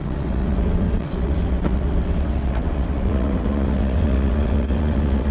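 Mobile crane's diesel engine running under load while hoisting a silo, a steady low hum whose pitch steps up a little about three seconds in. A few sharp clicks sound over it around the middle.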